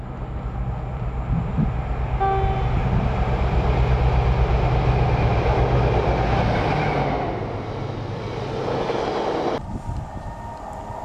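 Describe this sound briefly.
Trains passing at speed with their running rumble and rush, each sounding a two-tone horn several times.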